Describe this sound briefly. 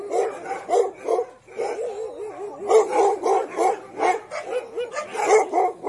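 A pack of sled huskies barking and yipping together, many short calls overlapping throughout.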